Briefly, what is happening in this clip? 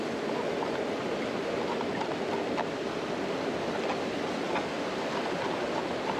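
Steady wash of sea surf breaking on the shore, with a few scattered sharp clicks or knocks.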